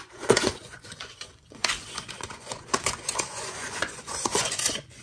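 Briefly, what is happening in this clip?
Toy packaging being opened and handled: cardboard and plastic tearing and rustling in irregular short bursts, with a few sharp clicks and silent gaps in between.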